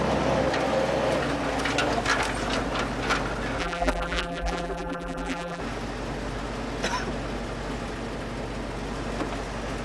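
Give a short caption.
1948 Willys Jeep's four-cylinder flathead engine running at low speed on a rough trail.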